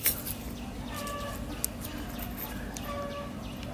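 Scissors snipping the electric fan motor's coil lead wires: a few sharp clicks near the start. Behind them a bird gives a short call about every two seconds.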